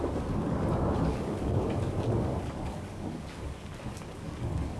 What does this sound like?
Soundscapes > Nature
Progressively louder thunderbolts
Rain and a series of thunderbolts, from a low rumble to a high-intensity thunderbolt toward the end of the recording.
quiet, atmosphere, progressive, ambient, loud, thunderbolts